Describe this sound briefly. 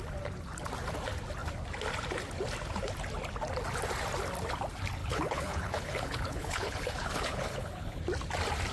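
Water splashing and trickling.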